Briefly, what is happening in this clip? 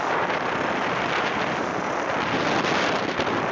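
Steady rush of wind buffeting the microphone aboard a small wooden boat under way through choppy sea, with the hull's water noise and motor blended into it.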